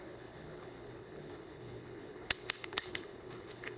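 Rotary function dial of an Extech EX320 multimeter clicking through its detent positions as it is turned to the milliamp range: about five quick, sharp clicks within about a second, a little past halfway, then two faint ones near the end, over a low steady hum.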